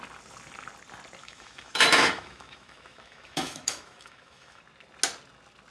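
Pot of green beans at a rolling boil, the water bubbling faintly. About one and a half seconds in there is a short, louder rush of noise, and a few sharp clicks follow later.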